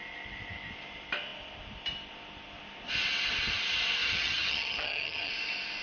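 Compressed air hissing from a train's air system, starting suddenly about halfway and easing a little after a couple of seconds, with a few sharp clicks before it.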